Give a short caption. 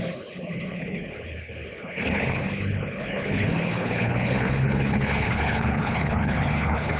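New Holland T6050 tractor's diesel engine running as the tractor pushes gravel with a front blade.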